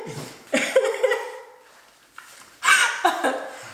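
Several short bursts of breathy vocal noises from people reacting to the burn of extremely spicy fire noodles: groans and puffs of breath about a second apart, with a quieter gap near the middle.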